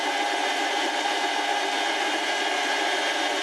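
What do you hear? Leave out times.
Small metal lathe running under power while a turning tool cuts a steel Morse-taper blank: a steady whine from the motor and gear drive over the hiss of the cut.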